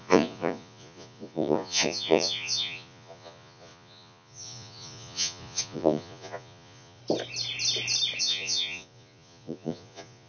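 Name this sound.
lawn mower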